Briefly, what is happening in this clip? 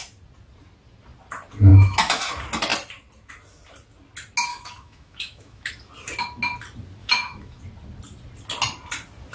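Metal spoons and chopsticks clinking and scraping against ceramic bowls during a meal: a long string of short, sharp clinks, several with a brief ring.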